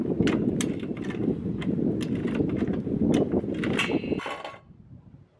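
Red hydraulic floor jack being pumped by its long handle to lift a car: a run of clicks and clanks over a low rushing, stopping suddenly about four seconds in.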